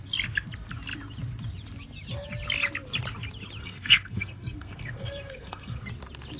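Flock of young chickens peeping and clucking while feeding, with many short high chirps, a couple of lower drawn-out calls, and sharp clicks of beaks pecking at a plastic feeder tray.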